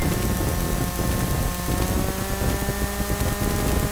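A sharp pop as the recording starts, then steady room noise: a low rumble and hiss with a faint steady hum of several fixed tones.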